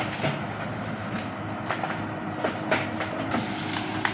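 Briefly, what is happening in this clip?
Backhoe loader's diesel engine running steadily while it clears brush, with frequent sharp cracks and knocks from branches breaking and the backhoe working.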